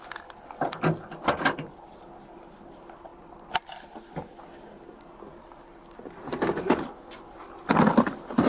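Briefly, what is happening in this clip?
A bunch of keys jangling, with irregular rustling and clattering of handling right up against a body-worn camera's microphone, in scattered bursts.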